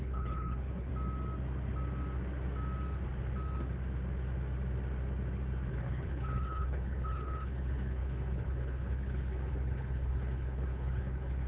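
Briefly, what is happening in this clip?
Excavator's diesel engine running steadily under load.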